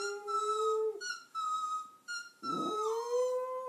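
Small terrier howling twice: a howl of about a second, then after a short pause a longer one of about two seconds, each held at a fairly steady pitch. The dog is howling in response to a singer on the television.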